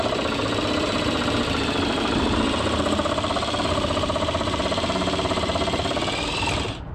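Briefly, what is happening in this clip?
Power saw cutting into a car's plastic bumper.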